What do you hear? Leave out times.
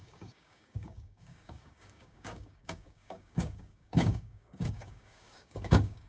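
A series of irregular knocks and thuds at uneven intervals, some sharp and some dull.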